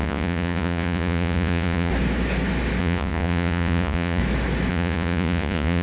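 Aerial fireworks shells bursting at a distance: a continuous low rumble with a few sharp cracks spread through it.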